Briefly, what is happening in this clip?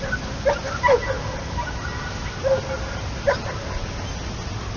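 Animal calls.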